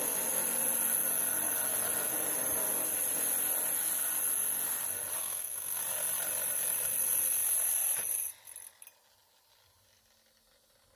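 Angle grinder with a diamond core bit boring through a stone countertop: a steady high whine over grinding noise. The motor cuts off about eight seconds in and winds down briefly. The hole is a starter hole at a corner of a sink cutout.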